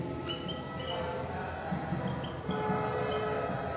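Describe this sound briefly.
Marker pen writing on a whiteboard: short, faint, high squeaks as the letters are written, over a low steady background rumble.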